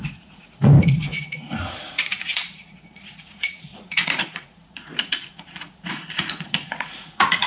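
Metal clutch alignment tool pieces being handled against the clutch disc and flywheel: a loud knock about half a second in, then scattered light metallic clicks and clinks with brief ringing.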